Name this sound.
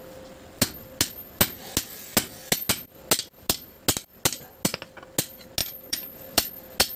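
hammer on anvil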